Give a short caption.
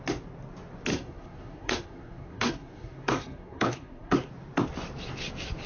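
A cleaver chopping through lamb ribs on a wooden board.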